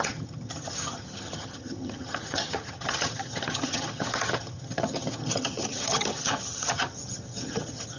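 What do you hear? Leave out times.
Paper packaging crinkling and rustling in irregular bursts as a paper envelope is pulled from a padded mailer and handled, over a faint steady hum.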